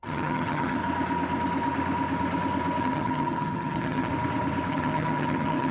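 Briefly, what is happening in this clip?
A machine running steadily, a constant hum with a high whining tone that does not change.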